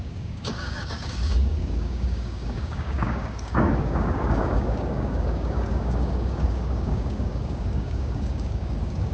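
Thunderstorm: steady rain with thunder. There is a short crackle about half a second in, then a sharp clap about three and a half seconds in that rolls on into a long, low rumble.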